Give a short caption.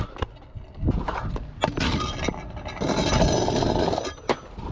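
Hard wooden scooter wheels, cut from hardwood flooring with no urethane, rolling over concrete with a rough, loud rolling noise. The rolling is broken by several sharp clacks and knocks as the scooter strikes the ground.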